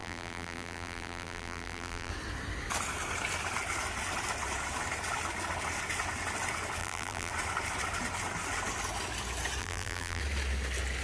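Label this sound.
fountain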